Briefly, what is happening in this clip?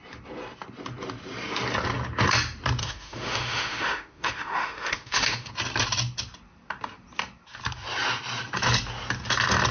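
Hard plastic clicking, rattling and scraping from a Hot Wheels die-cast car and the plastic Hot Wheels City Cupcake Twist track set being handled. Irregular clicks come throughout.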